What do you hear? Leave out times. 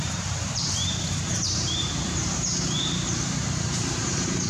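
Outdoor ambience.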